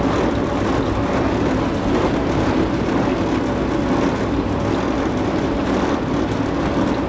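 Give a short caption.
Grimme Maxtron 620 self-propelled sugar beet harvester running while lifting beet: a steady, unbroken drone of engine and lifting machinery with a constant hum.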